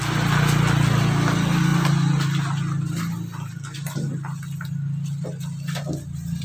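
A small engine running steadily with a low hum, loudest over the first few seconds. Scattered knocks and clicks come from a heavily loaded wheelbarrow as it is moved over gravel.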